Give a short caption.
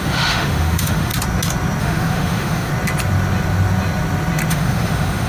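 Steady low hum of a casino floor with scattered sharp clicks, about a dozen, of the buttons on a video poker machine being pressed to hold and deal cards. The machine itself plays no game sounds.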